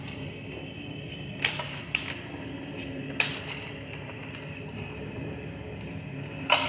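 A steady low machine hum from the drain-clearing equipment, with four short, sharp knocks as the orange hose is worked down the drain pipe. The loudest knock comes near the end.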